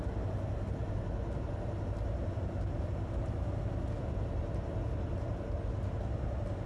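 Semi truck cab noise at highway speed: a steady low drone of the engine and tyres on the road.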